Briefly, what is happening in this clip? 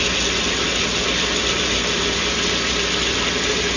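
Shrimp sizzling in wine sauce in an Instant Pot's inner pot.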